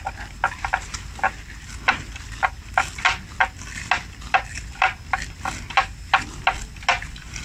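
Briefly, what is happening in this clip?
Buffalo grazing.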